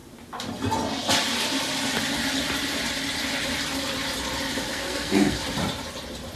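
Toilet flushing behind the closed toilet door: a rush of water that starts about a second in, then a long fading run of the tank refilling. Two brief low knocks a little after five seconds in, the loudest moments.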